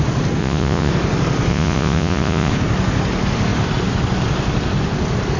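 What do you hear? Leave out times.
Street traffic with motorcycles and scooters running close by: a steady engine drone.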